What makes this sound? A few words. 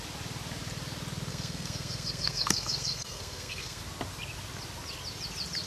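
animal call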